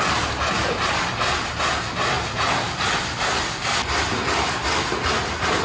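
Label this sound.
rug scraping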